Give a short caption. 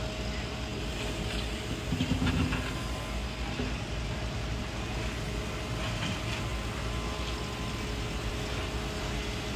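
Spider excavator's diesel engine running steadily under load as the machine works its way down a steep dirt slope on its legs and bucket.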